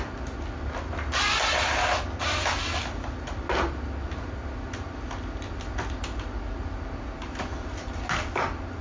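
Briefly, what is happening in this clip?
Scattered clicks and knocks of a replica pulse rifle's parts being handled and taken apart.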